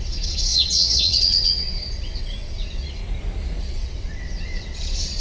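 Birds chirping over a steady low background hum: a quick run of high chirps and one held whistle about half a second in, then fainter calls.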